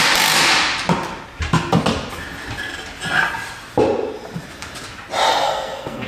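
Cordless drill run for about a second, tightening the hose clamp that holds header wrap on an exhaust pipe, followed by a few sharp knocks of metal parts set down on a wooden workbench and another short burst near the end.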